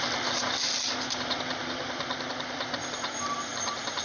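A Wayne Curb Tender side-loader garbage truck's engine running steadily down the street. A brief hiss comes about a second in.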